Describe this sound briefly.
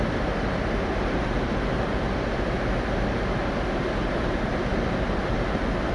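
Diesel multiple unit engines idling at a station platform: a steady, unbroken drone with a low rumble and a constant engine hum.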